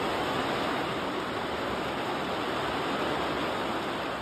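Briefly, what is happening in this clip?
Heavy rain falling on a roof, a steady even hiss.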